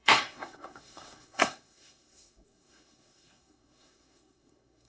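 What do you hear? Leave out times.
A bowl knocking down onto a cutting board.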